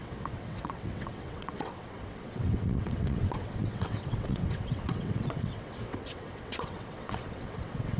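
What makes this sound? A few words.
tennis ball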